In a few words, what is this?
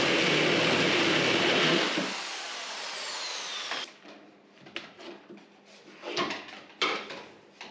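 drill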